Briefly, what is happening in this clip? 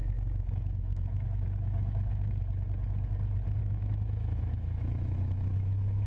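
Go-kart engine heard from the kart itself, running hard as it laps the track. The engine note drops and picks up again a couple of times, as it would when the driver eases off for corners and accelerates out.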